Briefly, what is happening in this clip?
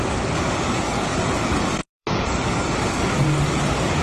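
Loud, steady rush of a flooded river in spate pouring past a bridge, its flow swollen by water released through opened dam gates.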